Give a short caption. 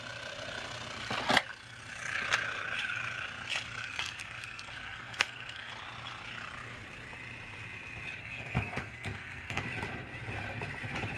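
Battery-powered Trackmaster toy train running on plastic track.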